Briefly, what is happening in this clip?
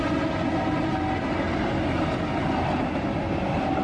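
KRL electric commuter train running past over a level crossing: a steady rumble with clickety-clack from the wheels. A two-pitch tone sounds on and off over it.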